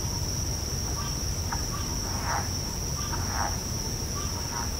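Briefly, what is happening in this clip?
Night insect chorus: crickets trilling in one steady high-pitched band.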